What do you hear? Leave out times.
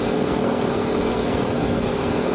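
Tefal upright garment steamer running: a steady mechanical hum with an even hiss over it.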